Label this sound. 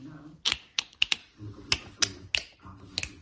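clicks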